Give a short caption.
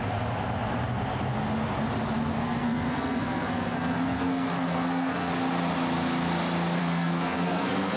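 International Harvester super stock pulling tractor's engine running at full power under the load of a pulling sled, its note wavering up and down as the tractor pulls.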